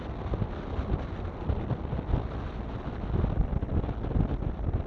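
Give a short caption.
Strong wind buffeting the microphone in a continuous low rumble.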